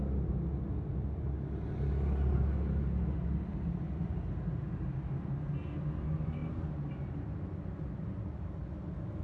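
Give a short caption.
Busy street and market background noise, mainly a steady low rumble of passing traffic that swells louder briefly a few times.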